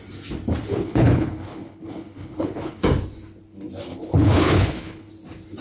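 Cardboard boxes being handled and moved: a series of knocks and bumps, with a longer scraping rustle about four and a half seconds in.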